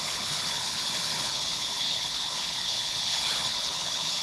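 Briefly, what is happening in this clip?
Large sawmill band saw running, a steady high hiss as the blade cuts through timber.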